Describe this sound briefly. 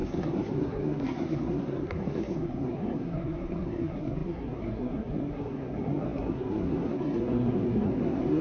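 Car engine and road noise heard from inside the cabin while driving.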